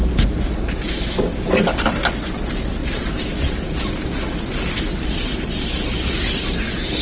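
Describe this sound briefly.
A 2018 Ford F-150 with a 5.0L V8 driving slowly off-road, heard from inside the cab: a low steady rumble of engine and tyres.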